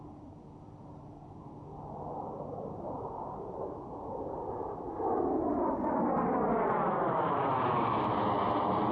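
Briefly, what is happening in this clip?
Military jet aircraft passing.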